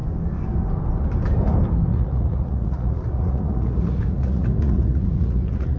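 Wind buffeting the camera's microphone: a steady, fluttering low rumble, with light rustles and ticks over it.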